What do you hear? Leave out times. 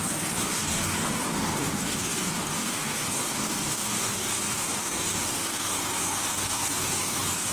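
CNC wood lathe running, its motors humming under a steady hiss as the spinning wooden workpiece is turned and sanded by rotating abrasive brush heads.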